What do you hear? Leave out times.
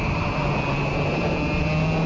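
Two-stroke racing kart engine (a Vortex ROK) at full throttle.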